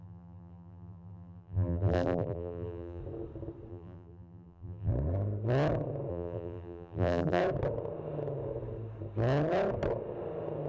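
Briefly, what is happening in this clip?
2004 VW Golf R32's 3.2-litre VR6 engine through a non-resonated Milltek exhaust.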